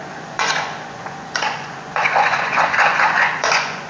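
A utensil stirring and beating an egg, okra and chili mixture in a white ceramic bowl: sharp clinks against the bowl about a second apart, with a stretch of rapid clattering and scraping in the middle.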